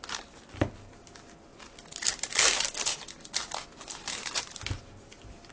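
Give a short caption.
Plastic-foil trading-card pack wrappers crinkling and tearing as packs are opened and handled, in repeated bursts of rustling with a few short soft knocks between them.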